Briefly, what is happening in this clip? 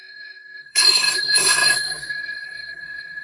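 The bell of an old GPO 332L Bakelite telephone ringing a British double ring.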